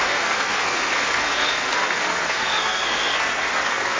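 Large studio audience applauding steadily, with two brief high wavering whistles rising above the clapping about midway.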